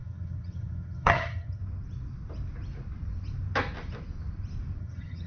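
Two sharp plastic clacks about two and a half seconds apart, the first the louder, as the air filter cover is unclipped from a lawn mower engine and set down on concrete.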